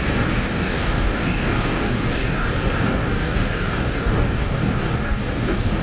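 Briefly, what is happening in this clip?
Steady wind rumble on the microphone, a deep flickering noise with a lighter hiss above it.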